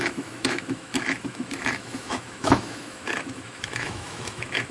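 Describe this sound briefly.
A small 100 mm three-jaw lathe chuck's scroll being wound open with a T-handle chuck key, backing the jaws out.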